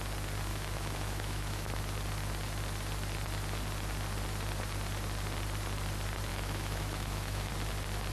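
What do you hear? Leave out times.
Steady hiss with a low, even hum underneath and a few faint ticks: the background noise of an old film soundtrack with no other sound on it.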